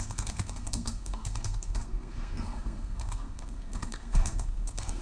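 Typing on a computer keyboard: a run of quick, uneven key clicks, with one louder low thump a little before the end.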